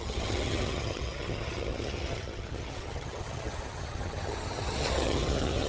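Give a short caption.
Strong wind buffeting the microphone, a heavy rumble, over surf washing onto the beach.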